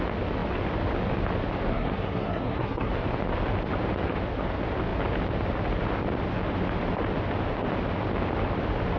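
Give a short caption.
Steady hiss and crackle of an old optical film soundtrack.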